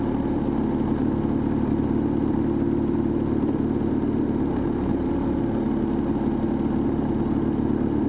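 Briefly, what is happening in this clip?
A vehicle's engine running steadily while driving along a road, with road noise beneath it.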